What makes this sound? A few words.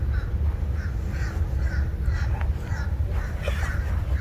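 bird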